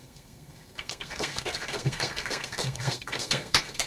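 Light, scattered applause from a small audience, many uneven claps starting about a second in.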